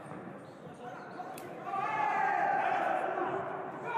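Kickboxing strikes landing in the ring: a sharp smack about one and a half seconds in, with duller thuds around it. Right after the smack, loud shouting from voices around the ring.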